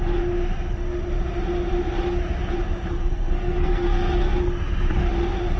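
Rushing airflow on a camera microphone on a flying paraglider, with a steady humming tone and a fainter wavering tone above it.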